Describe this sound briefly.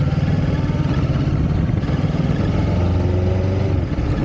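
Motorcycle engine running as the bike rides at low speed.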